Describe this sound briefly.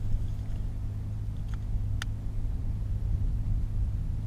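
A motor hums steadily and low.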